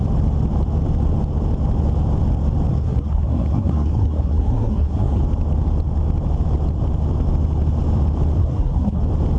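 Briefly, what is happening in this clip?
A vehicle driving at a steady speed along a paved road: a constant low engine drone with wind rushing over the microphone.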